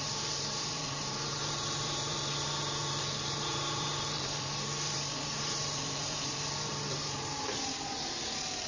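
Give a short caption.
180-grit sandpaper held by hand against the face of a wooden bowl spinning on a lathe: a steady, loud hiss over the lathe's hum.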